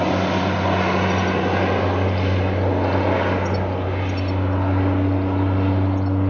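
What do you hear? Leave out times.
Air Tractor AT-402B agricultural plane's turboprop engine and propeller running as it flies low overhead.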